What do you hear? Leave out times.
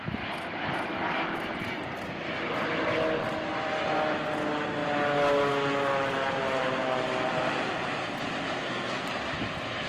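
Boeing 787 Dreamliner jet engines on landing approach, flying low past.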